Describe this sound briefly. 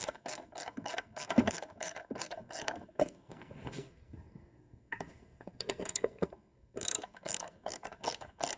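Hand socket ratchet on an extension clicking in quick runs as bolts on the engine are turned.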